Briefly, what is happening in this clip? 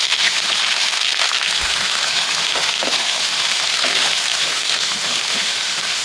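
Garlic and sliced red onion sizzling in hot oil in a wok, stirred with a metal ladle that clicks and scrapes against the pan now and then.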